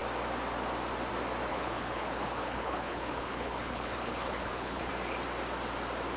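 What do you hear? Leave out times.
Steady background noise with the faint, high whistles and chirps of a flock of European starlings scattered through it.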